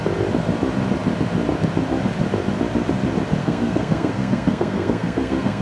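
Engine of a portable site water pump set running steadily at a constant speed.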